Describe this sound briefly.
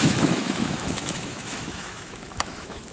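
Wind buffeting the camera microphone.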